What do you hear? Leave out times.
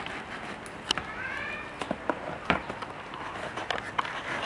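Crusty bread rolls being cut with a knife and torn open by hand: irregular crackles and sharp clicks as the hard crust breaks and the blade knocks the plate.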